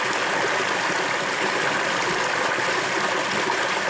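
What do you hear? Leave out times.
Shallow rocky stream, water spilling over a small drop between boulders and running over stones, in a steady, even rush.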